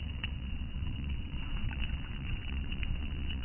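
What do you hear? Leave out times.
Low wind rumble on the microphone, with faint, irregular small ticks and pattering scattered through it.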